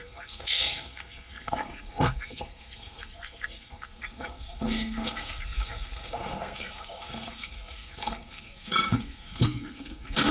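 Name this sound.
hatchet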